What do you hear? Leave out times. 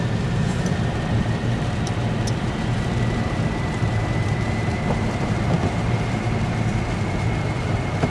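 Car in motion heard from inside the cabin: a steady low engine and road rumble.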